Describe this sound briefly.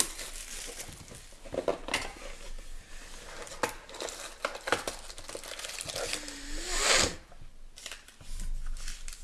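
Trading-card pack wrappers being torn open and crinkled, with card boxes handled, making an uneven run of rips and rustles.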